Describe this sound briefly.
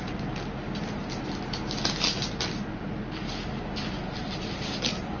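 Handling noise.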